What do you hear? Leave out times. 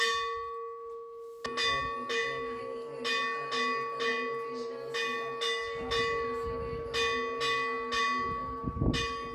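Temple bell rung steadily during worship.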